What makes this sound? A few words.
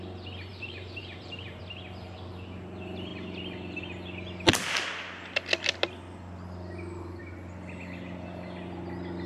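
rifle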